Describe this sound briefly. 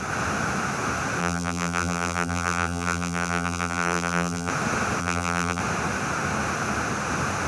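Waterfall's steady rush of falling water.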